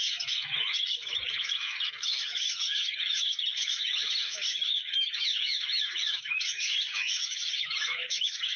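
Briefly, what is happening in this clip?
Budgerigars chattering continuously, a dense stream of rapid high-pitched chirps and warbles.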